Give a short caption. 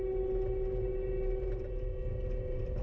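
Skid steer engine running under the operator, heard from inside the cab.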